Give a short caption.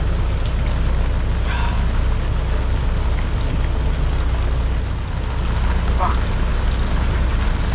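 Heavy squall rain falling steadily on a catamaran's hardtop roof and clear cockpit enclosure, an even hiss, with a low steady hum underneath.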